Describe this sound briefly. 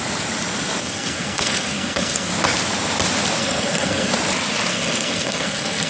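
Cooking at a large biryani pot.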